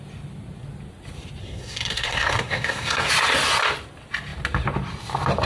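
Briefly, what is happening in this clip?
Glossy magazine pages being turned and smoothed flat by hand, in four separate rustling bouts with short quiet gaps between them.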